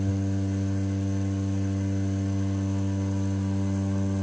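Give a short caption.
Small battery mini handheld fan running with a steady, even hum.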